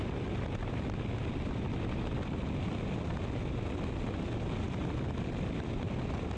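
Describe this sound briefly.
Triple Mercury outboard engines accelerating at full throttle from slow speed.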